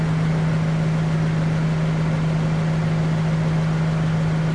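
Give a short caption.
A steady low mechanical hum that neither rises nor falls.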